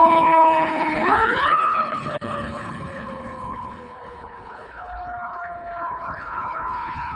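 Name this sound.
fire truck siren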